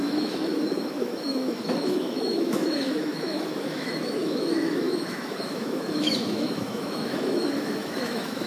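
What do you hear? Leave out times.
A flock of feral rock pigeons cooing, many low coos overlapping into a steady murmur.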